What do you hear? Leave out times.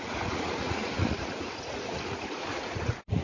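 Sea water washing and lapping around rocks at the shoreline, with wind gusting on the microphone.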